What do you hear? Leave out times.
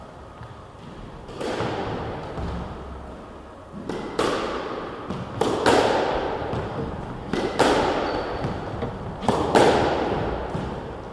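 Squash rally.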